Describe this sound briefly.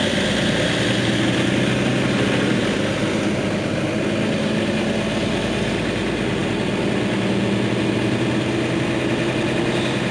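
A Mercedes-Benz Citaro facelift city bus's diesel engine idling steadily at standstill, with a low, even hum whose pitch and level shift slightly a few times.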